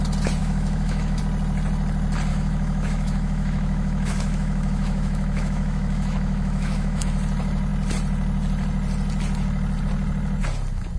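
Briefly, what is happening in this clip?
Tractor engine running steadily while driving a mounted boom sprayer, with occasional faint clicks.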